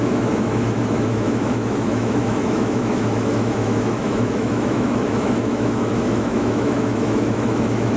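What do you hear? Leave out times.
Compressed-air spray gun hissing steadily as it sprays paint onto a motorcycle petrol tank, over a constant low machine hum.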